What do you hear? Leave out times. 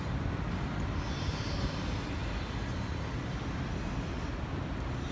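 Steady city street traffic noise: cars and taxis running along the road beside the pavement.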